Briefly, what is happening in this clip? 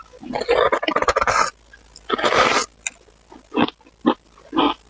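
Teeth biting into a chunk of frozen, refrozen shaved ice.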